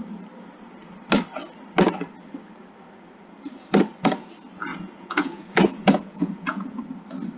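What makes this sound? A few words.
keyboard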